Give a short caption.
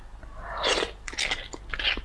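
Close-miked eating of raw sea urchin roe: wet chewing and mouth sounds in irregular short bursts, over a steady low hum.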